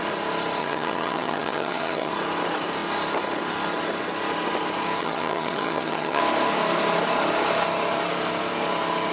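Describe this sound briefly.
Boat motor running steadily.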